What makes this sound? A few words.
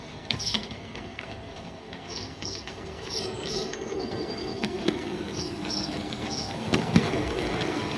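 model train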